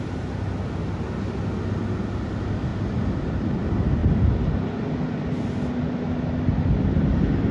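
Wake boat with a 6-liter, 400 hp inboard engine running under way, fully ballasted: a steady engine drone with the rush of its hull and wake through the water, the hum growing a little stronger in the second half.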